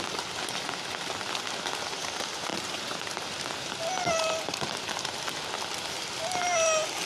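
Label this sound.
rain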